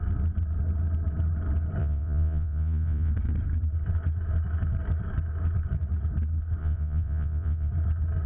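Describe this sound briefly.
Wind and road rumble on a bicycle-mounted GoPro while riding: a loud, steady, deep rumble with no break.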